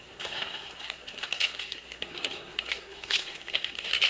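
Trading-card packs and cards being handled: a quick run of crinkling and clicking from pack wrappers and cardboard cards.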